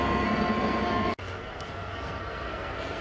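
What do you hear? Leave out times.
First Great Western HST (InterCity 125) running past the platform: the coaches rumble over the track, with a steady high whine and a low note from the power cars' MTU diesel engines that rises in pitch as the train gathers speed.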